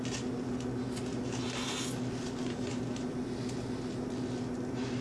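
A person chewing a bite of pizza close to the microphone, with irregular wet chewing noises that are loudest about one and a half seconds in, over a steady low hum.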